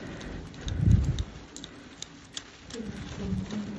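A quiet room with a few faint, sharp clicks in the middle and a brief low murmur about a second in.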